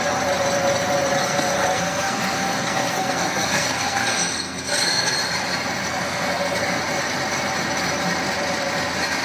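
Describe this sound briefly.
Pillar drill running with a steady hum.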